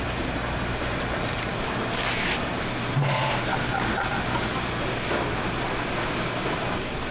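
Steady hum and hiss of a busy market food stall kitchen, with a short loud clatter about three seconds in.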